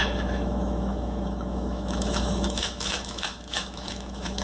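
Light clicks and taps of a metal spoon and a cracker being handled at a stainless steel meal tray: a click as the spoon is set down, then a scattered run of short taps and crackly rustles as a cracker is picked up and handled. A faint steady hum lies underneath.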